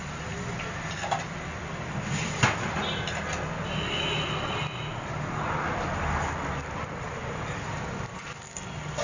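Paratha frying on a flat iron griddle (tawa): oil sizzling and a metal spatula clicking and scraping on the griddle, with a sharp knock about two and a half seconds in, over a steady low hum.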